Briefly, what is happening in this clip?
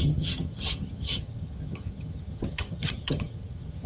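Dot matrix printer's print head carriage pushed back and forth by hand along its guide shaft, its belt and drive giving irregular rasping scrapes and clicks. The carriage runs a bit rough, which the technician takes as a sign it needs oil.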